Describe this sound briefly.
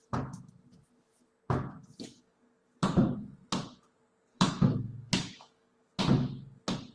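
Tennis ball thrown against a window and bouncing back across a floor mat.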